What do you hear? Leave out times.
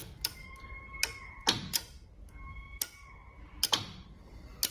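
Contacts on a tram's VAMBAC motorised rotary resistance switch clicking irregularly, about twenty sharp clicks in all, as the magnetically operated contacts snap down and release.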